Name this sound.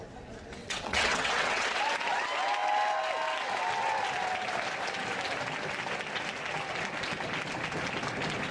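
applause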